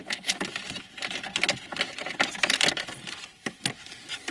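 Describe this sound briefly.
USB cables being pulled out from behind a car's plastic dashboard trim by hand.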